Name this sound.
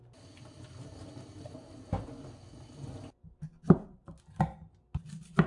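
knife chopping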